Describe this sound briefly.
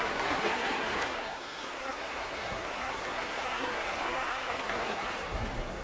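Shallow sea water washing and splashing in a steady rush, as surf on a beach.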